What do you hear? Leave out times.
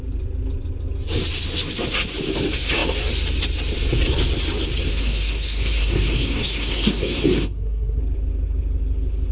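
Compressed-air blow gun hissing as dust is blown out of a tractor cab.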